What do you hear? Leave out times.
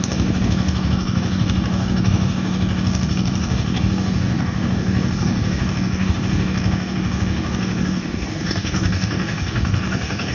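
Two-wheel hand tractor's single-cylinder diesel engine running steadily while it plows a flooded rice paddy.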